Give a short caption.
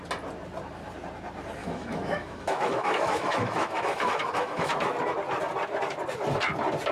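Dogs panting, with scattered clicks and knocks of claws and paws on wooden decking as they move about.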